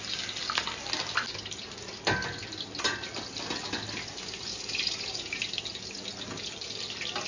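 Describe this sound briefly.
Coated shrimp deep-frying in a pot of hot oil: a steady dense sizzle and crackle. A metal spider skimmer clinks sharply against the pot a few times.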